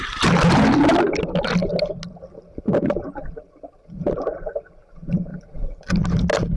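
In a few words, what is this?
water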